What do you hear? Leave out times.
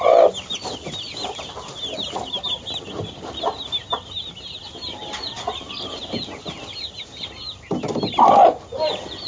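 Domestic chicks peeping continually in quick, high cheeps.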